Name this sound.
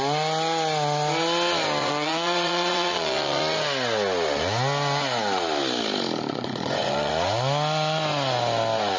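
chainsaw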